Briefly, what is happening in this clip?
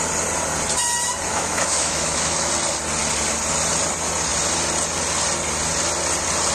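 Plasser & Theurer Unimat 08-275 track tamping machine at work, its engine and hydraulics running steadily.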